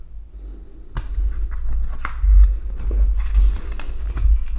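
A card coin presentation booklet being handled and its pages turned: scattered sharp clicks and short paper-and-card rustles, over a low rumble of handling noise.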